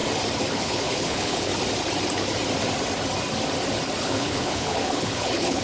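Rubber-tyred Skylink automated people-mover train running steadily along its guideway, heard from inside the car: an even rumble and hiss of tyres and drive with a steady very high whine above it.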